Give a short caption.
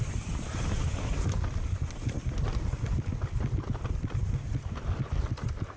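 Downhill mountain bike descending a dirt forest trail.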